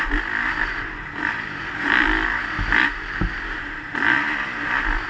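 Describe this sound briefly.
Onboard sound of a motocross bike's engine at race pace, revving up and falling back again and again through the corners and straights.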